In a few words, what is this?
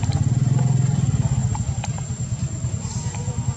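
engine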